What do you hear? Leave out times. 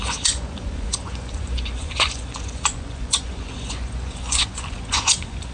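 Mouth sounds of a person sucking and chewing ripe mango flesh off the peel: irregular wet smacks and clicks.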